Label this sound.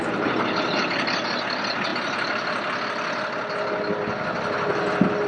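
truck engine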